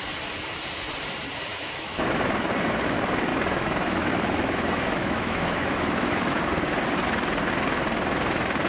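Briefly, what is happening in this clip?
MV-22B Osprey tiltrotors and CH-53E helicopters running on the ramp with rotors turning: a steady, dense rotor and turbine noise.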